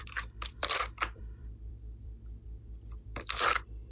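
Soft, sticky strips of clay peeled out of a flexible silicone mould and handled: a quick run of crackly, sticky rustles in the first second or so, loudest about a second in, then one longer crackle near the end.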